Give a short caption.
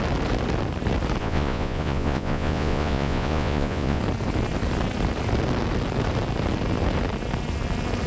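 3DR Solo quadcopter's electric motors and propellers buzzing steadily, heard from the GoPro mounted on the drone, mixed with wind rush. The motor pitch shifts briefly a few times as the drone manoeuvres.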